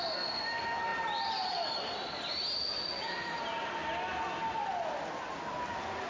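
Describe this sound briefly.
Swim-meet spectators cheering and shouting during a race.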